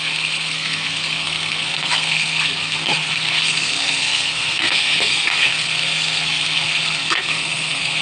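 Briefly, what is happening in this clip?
Boiled chowmein noodles being stirred into hot oily tomato-onion masala in a metal pan with a steel spoon: a steady sizzle, with irregular clinks and scrapes of the spoon against the pan. A steady low hum runs underneath.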